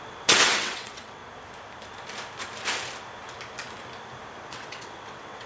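Thin clear plastic bag crackling and rustling as a cat pounces onto it: one loud sharp crackle about half a second in that dies away quickly, then a few shorter crinkles as the cat noses into the bag, and faint scattered crackles after.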